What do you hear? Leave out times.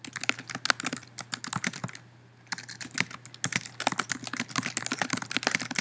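Typing on a computer keyboard.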